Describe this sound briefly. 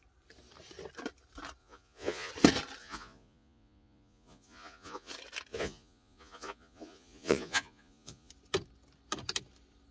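Clicks, knocks and rattles of hard plastic storage crates and the items in them being handled and moved.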